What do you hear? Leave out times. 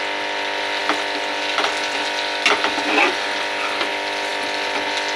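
Sliced potatoes sizzling steadily as they fry in oil and spices in a steel pan.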